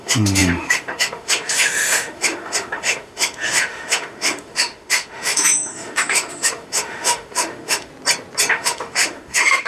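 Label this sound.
bicycle headset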